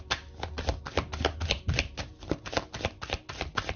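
A deck of oracle cards being shuffled by hand: a quick, even run of short card snaps, about four a second.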